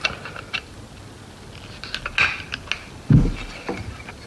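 Small metal clicks of a screwdriver snugging the screws of a Heeter POW folding knife, then the knife being worked by hand to test its freshly lubed pivot after reassembly: a sharp click about halfway through and a duller thump a second later.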